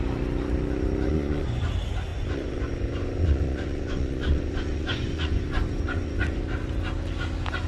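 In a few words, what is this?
steam whistle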